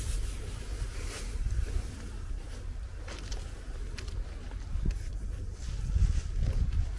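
Wind rumbling on the microphone, with a few faint scattered clicks.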